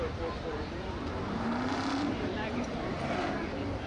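Ford Crown Victoria race cars' V8 engines running around a dirt oval, with one car passing close about halfway through, its engine rising in pitch as it accelerates.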